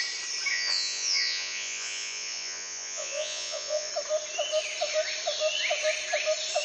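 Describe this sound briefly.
Several birds calling together.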